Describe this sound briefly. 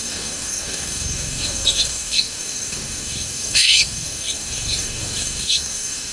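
Small birds giving scattered short, high chirps.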